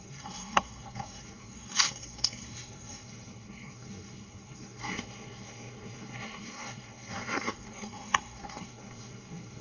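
Steady, high-pitched drone of insects, with a few sharp clicks and short rustles over it, the loudest a little past one and a half seconds in.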